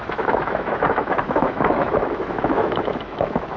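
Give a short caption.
Hoofbeats of a horse pulling a four-wheeled buggy, with the wheels crunching and rattling over a dirt road.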